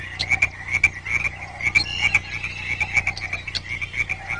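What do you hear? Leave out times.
A dense chorus of calling animals: rapid, repeated chirps and trills overlapping throughout.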